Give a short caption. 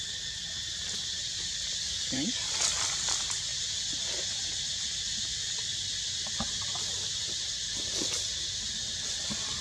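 A steady, high-pitched insect chorus.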